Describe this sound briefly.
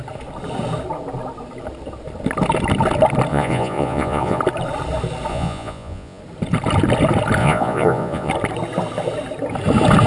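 Scuba diver's breathing underwater through a regulator.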